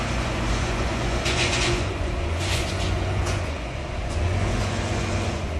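Wheel loader's diesel engine running steadily under load as it works its raised bucket, with a few short hisses over the low rumble.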